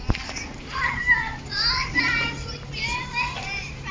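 Children playing, calling out and chattering in high voices, over a faint steady low hum.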